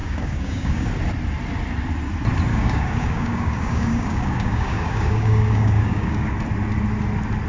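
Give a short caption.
Road traffic noise: a steady low rumble of passing vehicles.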